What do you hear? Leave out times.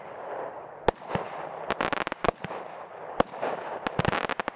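A Mad Ox Kraken 20-shot firework cake firing shot after shot.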